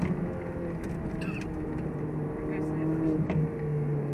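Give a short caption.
Ferrari 458 Speciale's V8 engine heard from inside the cabin, revving up and dropping back again and again as the car accelerates and changes gear.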